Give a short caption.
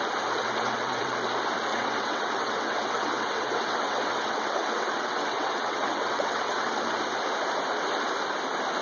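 A shallow mountain creek running steadily over and around rocks.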